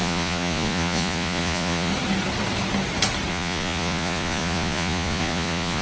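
Heavy rain pouring down steadily, a dense even hiss with scattered sharper drop ticks and one clear tick a little past the middle.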